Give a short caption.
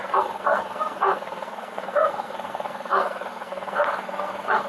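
A dog barking in quick, irregular barks.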